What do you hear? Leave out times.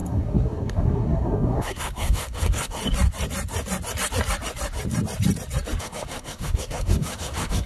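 A campfire crackling over a low rumble, with a couple of sharp pops.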